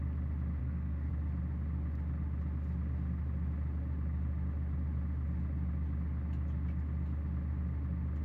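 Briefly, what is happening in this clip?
Scania DC9 9-litre five-cylinder diesel in a Scania K114IB bus idling steadily, heard from inside the passenger cabin.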